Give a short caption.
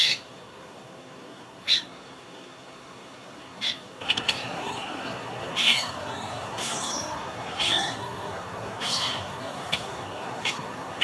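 Monk parakeets calling with short, sharp squawks.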